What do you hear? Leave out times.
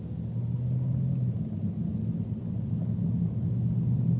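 Holden Commodore heard from inside the cabin.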